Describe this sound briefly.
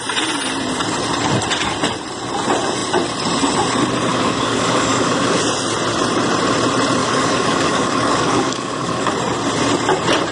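Automated side-loader garbage truck at work: its engine runs steadily while the hydraulic lift arm operates, with a few knocks and clanks from the arm and carts.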